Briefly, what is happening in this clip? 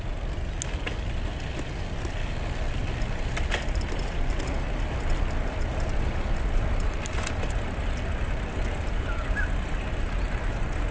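Steady low rumble of wind and tyre noise from riding a Brompton folding bicycle, with scattered light clicks throughout.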